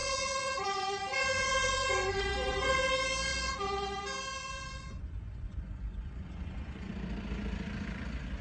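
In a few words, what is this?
fire engine siren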